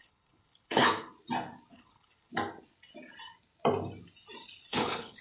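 Steel spoon stirring dry fish masala in a non-stick kadai on the stove. A few short separate sounds come in the first seconds, then from about four seconds in a steady frying sizzle and scrape of stirring builds up.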